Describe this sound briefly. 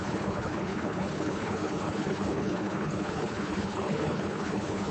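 Paint spray booth running with a steady fan hum, mixed with the air hiss of a spray gun laying paint on a car panel.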